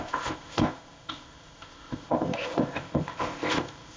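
A black Movado watch box being handled: a series of sharp taps and knocks with some rustling, the strongest knock about a second in and a busier run of clicks in the second half.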